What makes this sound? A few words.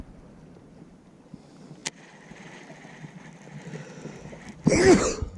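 person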